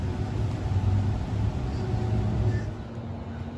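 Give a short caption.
Low outdoor rumble with a faint steady hum.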